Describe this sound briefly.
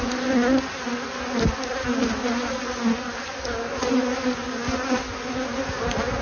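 Steady hum of a honeybee colony buzzing in an opened hive, with a few short wooden knocks as the beekeeper shifts the hive frames.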